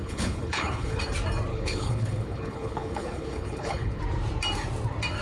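A steel spatula scraping and clicking against a flat griddle as pieces of uttapam are lifted off it: a string of short, sharp metallic clinks at uneven intervals over a low steady background rumble.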